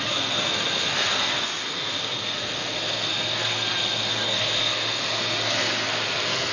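A 1970 Williams & White 400-ton horizontal bulldozer press running under power: its 60 hp electric motor and Oilgear hydraulic pump give a steady hum and hiss with a thin, steady high tone. The level dips slightly about one and a half seconds in.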